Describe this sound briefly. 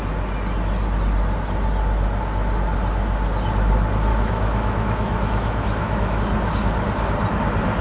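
Low rumble of an approaching diesel-hauled freight train, slowly growing louder.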